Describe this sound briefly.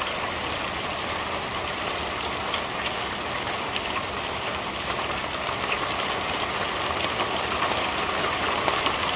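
Steady rain drumming on a corrugated metal roof, heard from underneath: an even hiss of drops with a few single taps standing out now and then.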